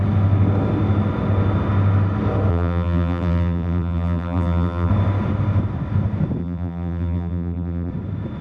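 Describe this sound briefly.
Diesel locomotive engine sound of approaching Soo Line SD40 units: a steady low drone.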